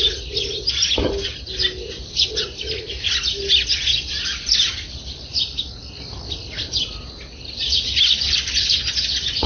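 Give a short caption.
A flock of Eurasian tree sparrows chattering all at once in the dawn chorus: dense, rapid high chirping in spells.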